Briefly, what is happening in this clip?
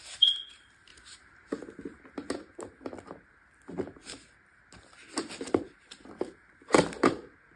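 Handling noises as the parts of a tumbler spinner are fitted and pushed together on a cloth-covered surface: rustling of the cloth, scrapes and small knocks in irregular bursts.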